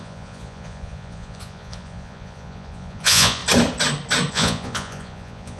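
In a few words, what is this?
cordless drill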